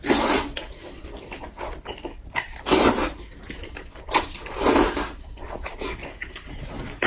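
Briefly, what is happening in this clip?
Close-up eating sounds: irregular wet chewing, smacking and noodle-slurping bursts with small clicks, as grilled skewers and spaghetti are eaten.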